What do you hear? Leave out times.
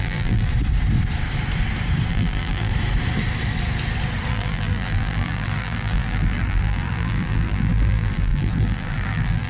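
Motor engine running steadily, with irregular low surges over it.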